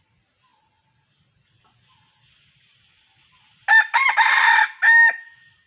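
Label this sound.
rooster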